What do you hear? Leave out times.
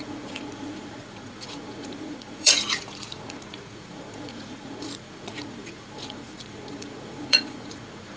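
Metal serving spoon clinking against the dishes as fruit chaat is spooned from a glass bowl onto a plate.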